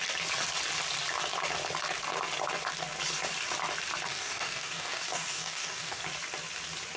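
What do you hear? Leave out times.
Chicken pieces frying in hot oil in a kadhai.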